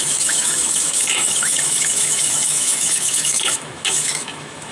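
A steel spoon stirring thin rice-starch water in a steel bowl: the liquid swishes steadily, with a couple of sharp clinks of spoon on bowl. The stirring stops a little under four seconds in.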